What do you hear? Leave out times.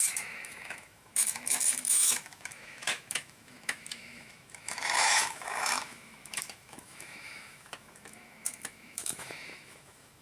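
Plastic LEGO pieces being handled: scattered small clicks and scrapes of bricks.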